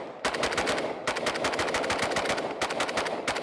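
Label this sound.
rifle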